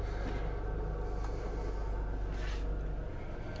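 Fischer Panda marine diesel generator running below deck as a steady low hum, weakening a little near the end.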